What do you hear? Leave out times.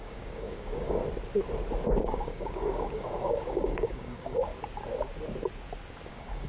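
Underwater sounds picked up through a submerged camera: scattered muffled knocks, clicks and burbles.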